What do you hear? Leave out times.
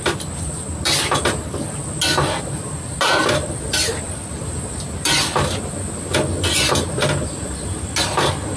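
Metal spatula knocking and scraping against a pan while stir-frying chicken gizzards and livers.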